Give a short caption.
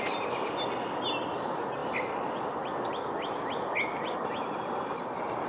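Several songbirds chirping and singing, many short calls, sweeps and trills overlapping.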